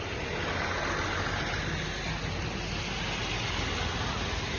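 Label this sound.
bus engine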